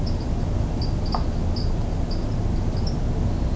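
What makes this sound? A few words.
room tone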